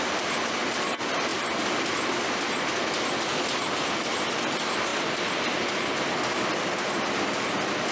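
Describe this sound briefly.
Butter packaging line running, with a fully automatic cartoning machine and its conveyors: a steady, dense mechanical clatter of rapid small clicks.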